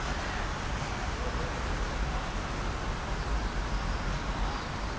Shihjia Junior High School, Kaohsiung - Shihjia Junior High School
Standing next to the school, Environmental Noise, Sony PCM D50